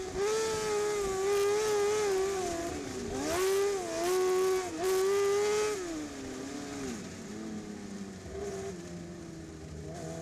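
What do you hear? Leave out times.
Onboard sound of a winged 600cc micro sprint car's motorcycle engine.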